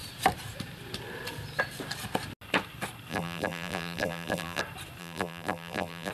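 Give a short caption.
Wooden pestle pounding in a wooden mortar and a knife cutting limes on a wooden chopping board.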